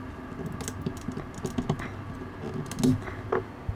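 A 40-pin ULA chip being levered out of its socket with a plastic tool and a replacement ULA pressed in on a ZX Spectrum 128K circuit board: light clicks and scrapes, with one sharp click about three seconds in and a smaller one just after.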